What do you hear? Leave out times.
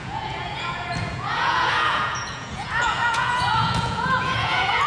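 Indoor volleyball play in a gymnasium: the ball smacked on serves and passes, mixed with players calling out and spectators shouting.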